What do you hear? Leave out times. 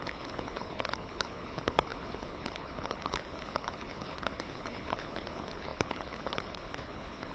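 Heavy monsoon rain falling steadily.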